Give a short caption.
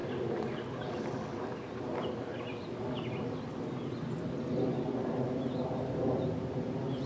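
Woodland ambience: insects chirping very high in short repeating runs, with small birds chirping now and then, over a steady low hum.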